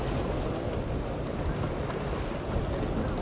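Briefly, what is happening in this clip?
Single Yamaha 150 outboard running on a center-console boat as it pitches through rough inlet waves, mixed with the rush of breaking water and wind buffeting the microphone. The sound stays steady, with no sharp impacts.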